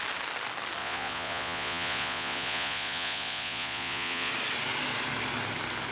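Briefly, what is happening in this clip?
Hurricane rain falling steadily on pavement, with a few short high vocal sounds from a small child.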